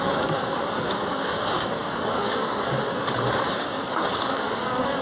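Honeybees buzzing faintly around a hive being closed, with a few light clicks and knocks as the wooden lid is settled.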